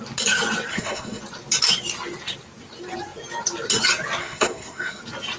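A metal spatula scraping round a pan while stirring chicken curry, with several sharp clinks as it knocks against the metal, and a light sizzle underneath.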